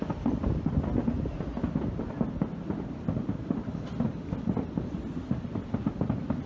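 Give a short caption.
Aerial fireworks going off in a quick barrage.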